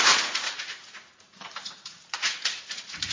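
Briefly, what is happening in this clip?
Six-week-old Labradoodle puppies scrambling in through a pet-door flap and onto newspaper.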